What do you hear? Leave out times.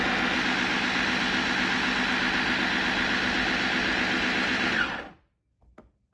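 A few short knocks and clicks.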